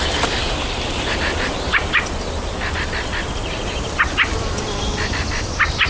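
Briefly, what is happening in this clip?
Forest ambience: a steady hiss over a low hum.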